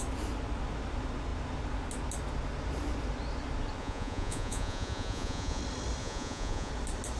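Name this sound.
computer click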